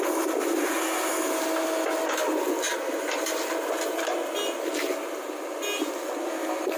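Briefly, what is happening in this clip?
JCB 3DX backhoe loader working: its engine runs steadily under hydraulic load while the bucket tips soil into a steel dump-truck body and swings back to dig.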